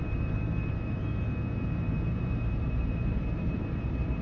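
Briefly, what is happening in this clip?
Airbus A320's CFM56-5B jet engines at take-off thrust heard inside the cabin: a loud, steady roar with several steady whining fan tones (buzzsaw noise) over a rumble.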